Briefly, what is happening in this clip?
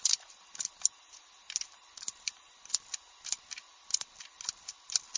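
Handheld half-inch circle punch snapping through cardstock, a quick, irregular run of sharp clicks and crunches.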